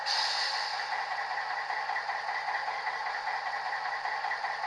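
Sound decoder in a Piko model of the PKP SU45 diesel locomotive playing the engine's idle through its small speaker: a steady, thin, buzzy sound with no bass. A brighter hiss comes in a moment in and then eases off.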